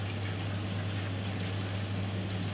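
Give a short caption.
Steady low hum over an even hiss of room noise, with no distinct event.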